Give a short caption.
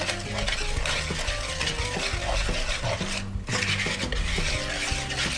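Wire whisk stirring flour and coconut milk into a stiff batter in a plastic mixing bowl.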